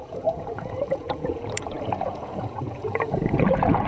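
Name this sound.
scuba bubbles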